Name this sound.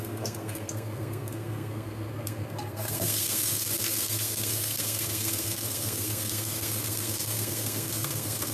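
frying food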